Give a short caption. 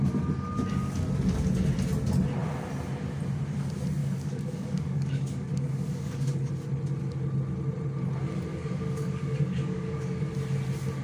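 Interior of a Hamburg U-Bahn DT4 train car running, with a steady rumble and a constant electrical hum from the drive equipment.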